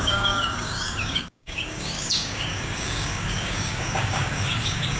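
Many small caged songbirds chirping and twittering at once, short high calls overlapping one another. The sound drops out for an instant about a second in.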